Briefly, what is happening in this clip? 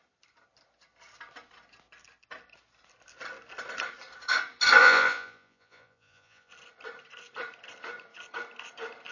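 Hand tin snips cutting a leg out of a sheet-metal window trim piece: a run of short snips with the thin metal panel rattling and ringing.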